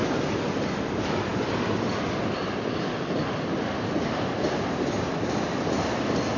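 Autorack cars of a slow-moving CN freight train rolling past: a steady rumble of steel wheels on rail, with occasional faint clicks.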